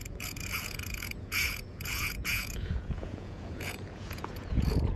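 Spinning reel's drag clicking off line in several short rasping bursts as a hooked Chinook salmon pulls against it. The bursts thin out to scattered clicks after about three seconds, with a dull low rumble near the end.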